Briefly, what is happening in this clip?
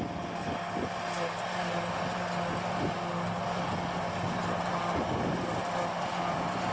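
Massey Ferguson tractors running under load with a JF FCT 850 trailed forage harvester chopping grass and blowing it into a silage trailer.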